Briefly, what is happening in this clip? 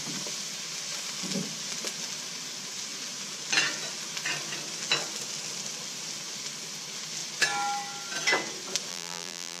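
Food sizzling steadily on a hot Blackstone flat-top griddle, with metal utensils scraping and clinking on the steel cooktop in short clusters several times.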